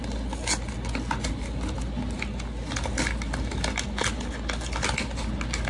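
Irregular sharp clicks and taps of hands working with ingredients and packaging over a plastic mixing bowl, with a steady low hum underneath.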